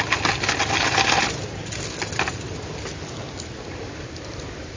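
Spinning fishing reel and line working: a burst of rapid metallic ticking lasting about a second and a half, then a few separate clicks about two seconds in.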